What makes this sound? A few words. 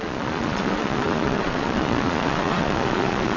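river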